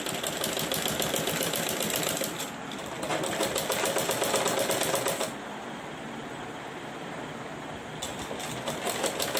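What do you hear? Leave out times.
Sewing machine stitching fabric in fast, steady runs of needle strokes. It goes louder and faster in several spells and eases between them.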